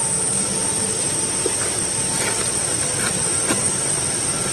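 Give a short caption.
Steady high-pitched drone of insects, with a few faint clicks scattered through it.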